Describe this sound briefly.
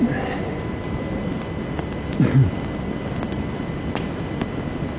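Wood campfire burning, with sharp crackles and pops scattered over a steady hiss.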